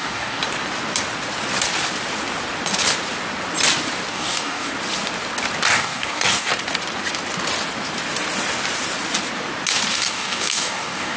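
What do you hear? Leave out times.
Machete chopping into bamboo and brush stems: about ten sharp, irregularly spaced cracks over a steady rushing background.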